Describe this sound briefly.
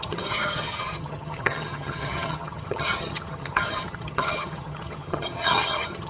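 A kitchen knife scraping chopped onion, scallion and garlic off a bamboo cutting board into a pot, with scattered scrapes and clinks of utensils against the pot. Under them the stew simmers steadily.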